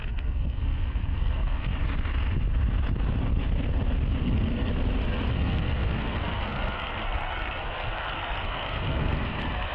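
GWR Castle-class steam locomotive passing close at speed with its coaches: a loud, steady rush of the engine working and wheels running on the rails.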